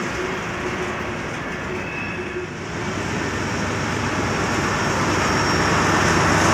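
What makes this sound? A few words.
freight train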